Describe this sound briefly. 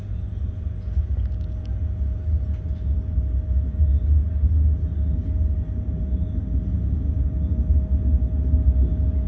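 Electric passenger train heard from inside the carriage: a steady low hum while it stands at the platform.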